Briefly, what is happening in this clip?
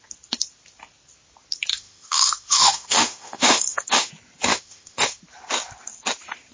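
Cheddar jalapeño Cheetos being bitten and chewed with the mouth open.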